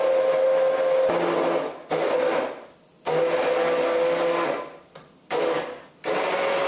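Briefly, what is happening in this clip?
Hand-held immersion blender running in a jug of soaked almonds, dates and water, grinding the nuts as fine as it can to make almond milk.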